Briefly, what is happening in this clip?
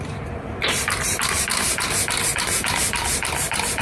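A pump spray bottle being spritzed in quick succession onto a cotton pad.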